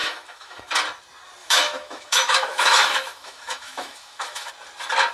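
Workshop work noise: an irregular string of clatters, clinks and knocks of tools and metal being handled, played back through a laptop speaker.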